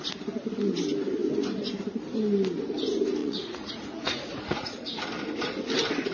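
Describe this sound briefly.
Several domestic pigeons cooing continuously and overlapping, a steady chorus of low rolling coos, with frequent short clicks throughout.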